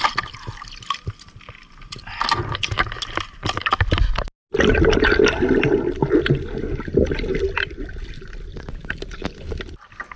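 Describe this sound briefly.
Water splashing and knocking around a GoPro at the surface.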